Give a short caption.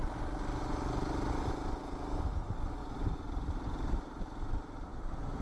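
Motorcycle engine running steadily while riding along, under a continuous rush of road and wind noise.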